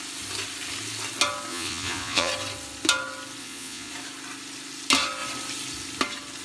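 Onion, tomato and spice masala frying in oil in a large metal pot, sizzling steadily as it is stirred and scraped with a metal spatula, with several sharp clinks of the spatula against the pot that ring briefly. It is the bhuna stage, the masala being browned in the oil.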